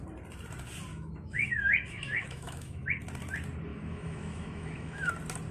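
Javan myna bathing in a shallow tray of water, its wings splashing the water several times. A few short rising chirps come about two seconds in, and one falling note near the end.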